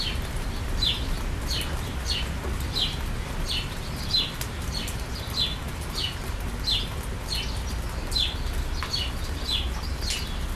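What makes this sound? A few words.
bird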